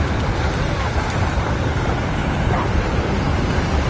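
Steady wind buffeting the microphone, mixed with the wash of small waves breaking on the shore.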